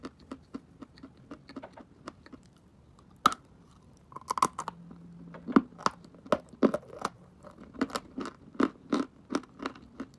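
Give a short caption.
Chalk being bitten and chewed close to the microphone.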